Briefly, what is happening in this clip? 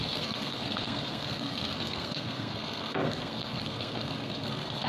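A bread patty frying in hot oil in a pan.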